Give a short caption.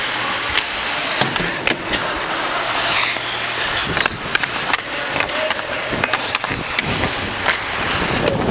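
Hockey skate blades scraping and carving on ice during play, with repeated sharp clacks of sticks and puck.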